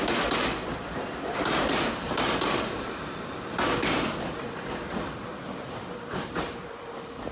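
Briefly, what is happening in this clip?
Meitetsu express train pulling out of the station.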